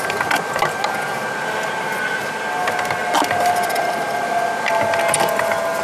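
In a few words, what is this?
wood rasp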